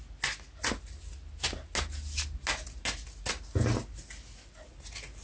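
Tarot deck being shuffled by hand: a faint run of sharp, irregular card snaps and flicks, about two or three a second.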